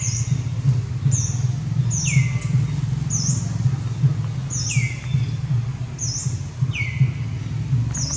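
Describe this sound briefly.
Bird calls.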